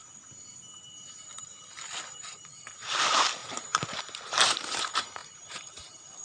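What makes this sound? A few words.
footsteps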